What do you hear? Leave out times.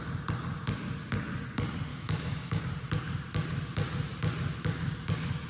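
A basketball being pound-dribbled on a hard tiled gym floor.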